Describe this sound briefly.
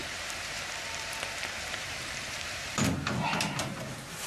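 Chicken livers with green peppers and onions sizzling in a frying pan on a wood-burning stove.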